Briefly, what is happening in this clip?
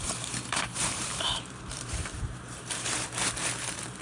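A thin plastic bag crinkling and rustling as a hand rummages through loose Lego pieces inside it.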